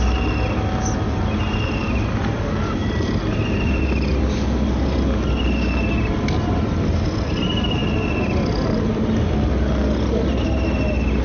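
Domestic cat purring as a low steady rumble, with a short high falling chirp repeating about every second and a half in the background.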